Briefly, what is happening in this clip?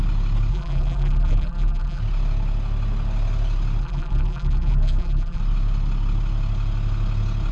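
Roll-off truck engine running steadily, heard from inside the cab as an even low hum.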